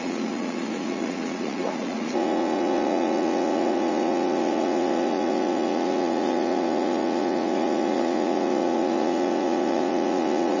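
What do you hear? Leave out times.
A steady mechanical hum with several held tones.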